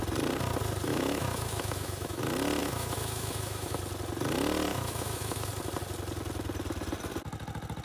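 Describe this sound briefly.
Predator 212 single-cylinder engine with a Stage 2 kit on a small ATV, revved up and down repeatedly.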